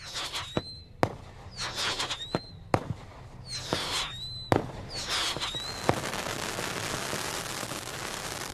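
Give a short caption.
Aerial fireworks display.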